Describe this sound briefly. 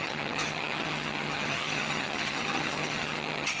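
Steady rushing noise of a commercial kitchen's gas range and extractor hood, with a few sharp clinks of metal pans and utensils.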